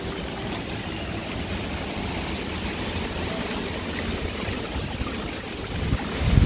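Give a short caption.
Steady rush of running water from a stream.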